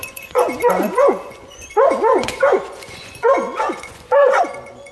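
Hunting hounds barking treed under a treed mountain lion: loud, repeated barks in quick clusters of two or three, about one cluster a second.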